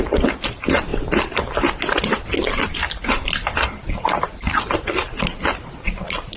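Close-miked chewing of a soft, sticky rice cake: a dense, irregular run of wet clicks and smacks from the mouth, several a second.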